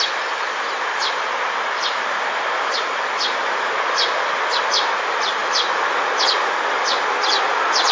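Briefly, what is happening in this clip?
Juvenile Eurasian tree sparrow chirping.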